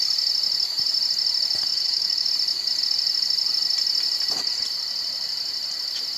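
Insect chorus: a steady, high-pitched, rapidly pulsing trill with a few brief dips, over a few faint knocks.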